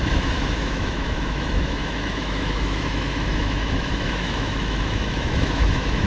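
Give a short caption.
Wind buffeting the microphone.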